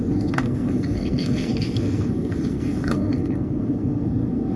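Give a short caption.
A cat crunching dry kibble from a dish: irregular clusters of crisp crunches, over a steady low hum.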